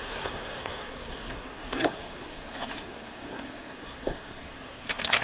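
Goat tripe and intestines splashing as they are dunked in a large pot of boiling water to scald them for cleaning, over the steady hiss and bubbling of the boiling water. Two louder splashes stand out, one about one and a half seconds in and a longer one near the end.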